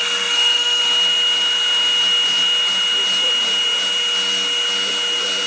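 Shark handheld vacuum cleaner running at full speed, its motor holding a steady high whine.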